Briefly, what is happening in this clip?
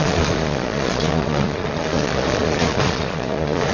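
Class 117 diesel multiple unit running along jointed track, heard from the front cab.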